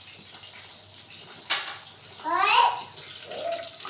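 Chicken pieces deep-frying in hot oil, a steady sizzle. A sharp click comes about one and a half seconds in, and a brief high-pitched voice rises over the sizzle about halfway through.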